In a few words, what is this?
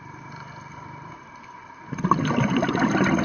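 water splashing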